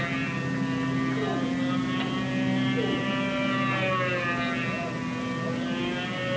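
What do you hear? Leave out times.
A control-line stunt model's two-stroke glow engine, a Fox .35, running faint and steady. Its pitch rises and falls over and over as the plane circles on its lines.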